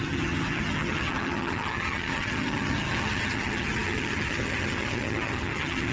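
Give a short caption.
Electric-motor-driven wood-processing machine running with a steady low hum and a rushing hiss.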